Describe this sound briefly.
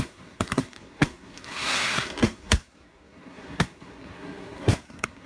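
Fireworks going off: more than a dozen sharp bangs at irregular intervals.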